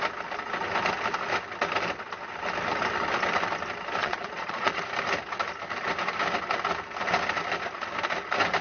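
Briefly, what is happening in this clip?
Homemade jaw rock crusher, driven by an electric motor through a V-belt, running and crushing quartz gold ore: a steady mechanical clatter thick with the crackle of breaking rock.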